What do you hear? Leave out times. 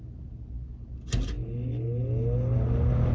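1981 Lakewood P-223 box fan started on medium speed.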